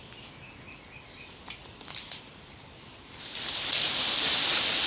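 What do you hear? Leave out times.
Palm fronds and leafy undergrowth rustling loudly in repeated surges as they are pulled and handled.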